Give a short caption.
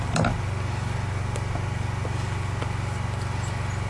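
A steady low engine hum.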